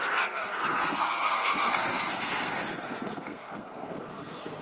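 Jetcat 160 model gas turbine of a radio-controlled Skygate Hawk jet in flight, a steady rushing jet noise. It is loudest for the first two or three seconds, then eases off a little as the jet moves away.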